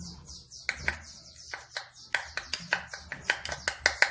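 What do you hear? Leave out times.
A small metal spoon stirring and scraping a soft paste around a small plastic cup, a fast run of short scraping strokes.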